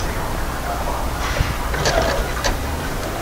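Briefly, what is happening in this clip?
Sewing machine with a walking foot stitching slowly through a quilt sandwich: faint, uneven ticking over a low hum.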